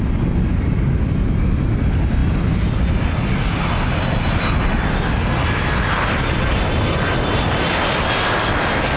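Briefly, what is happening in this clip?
Jet airliner passing close by with its engines running. A high whine climbs early on.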